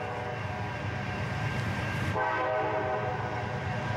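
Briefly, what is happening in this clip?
Horn of a Norfolk Southern GE D9-44CW diesel locomotive sounding the grade-crossing signal of long, long, short, long blasts as the train approaches, with the locomotive's low rumble underneath.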